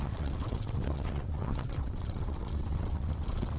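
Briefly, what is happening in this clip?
Wind buffeting the microphone of a riding mountain bike's camera, a steady low rumble, with frequent short knocks and rattles as the bike runs over the rough dirt singletrack.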